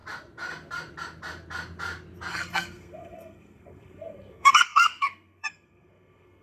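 Rooster clucking in a quick run of short calls for about three seconds, then a few loud, sharp squawks a little after the middle.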